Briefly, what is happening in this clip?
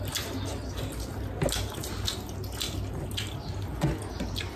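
Close-up eating sounds: irregular wet clicks and smacks of chewing, with fingers working rice on a plate, about a dozen sharp clicks spread unevenly.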